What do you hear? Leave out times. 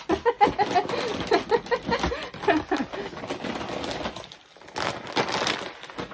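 Crinkly plastic snack bags of Snack Factory Pretzel Crisps rustling and crackling as they are handled and held up.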